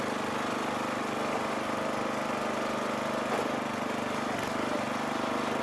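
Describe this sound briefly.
Wood splitter's small 5 hp gas engine running steadily, driving the hydraulic pump.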